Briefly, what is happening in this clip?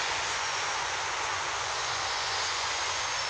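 Steady, loud rushing noise with no rhythm or clear pitch.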